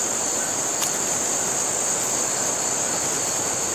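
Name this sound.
insect chorus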